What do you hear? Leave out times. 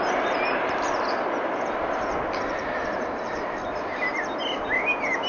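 Distant Boeing 777-300 jet engines on the landing rollout, a steady rush that eases slightly as the airliner slows.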